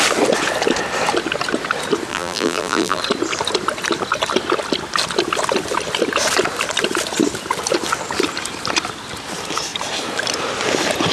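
A 30-day-old Cane Corso puppy sniffing and snuffling at the grass: many quick, irregular little sniffs, mixed with the rustle of dry grass.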